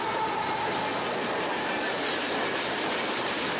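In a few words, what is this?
freight train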